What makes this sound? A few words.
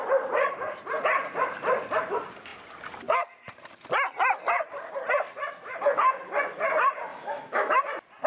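dog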